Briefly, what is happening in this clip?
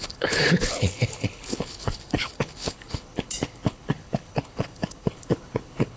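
A man laughing hard without words.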